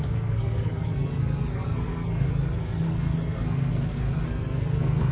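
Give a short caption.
A steady low engine hum, like a motor vehicle running.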